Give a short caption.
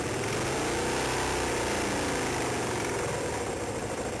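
An off-road vehicle's engine running steadily close to the microphone as it is driven along a trail.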